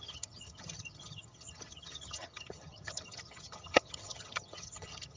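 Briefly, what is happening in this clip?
Bare hands digging and scooping through thick wet mud, giving irregular wet squelches and slaps.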